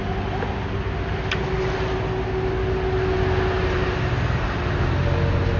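Steady low rumbling background noise with a faint hum, and a single sharp click about a second in.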